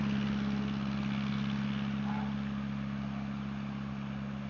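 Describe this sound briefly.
Continental A-65 air-cooled flat-four engine and propeller of a light homebuilt airplane. The engine runs at low power.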